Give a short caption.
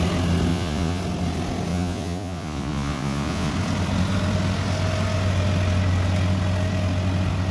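Kubota crawler rice combine harvester's diesel engine running steadily under load as it harvests, a deep, even drone.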